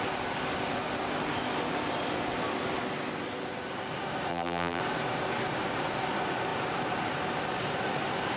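Selco panel-dividing saw running: a steady machine hum and whir, dipping slightly about three and a half seconds in.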